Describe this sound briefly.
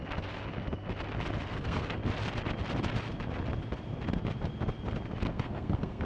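Wind rushing and buffeting on an action camera's microphone on a moving motorcycle, with a 2005 BMW K1200S's inline-four engine running steadily underneath.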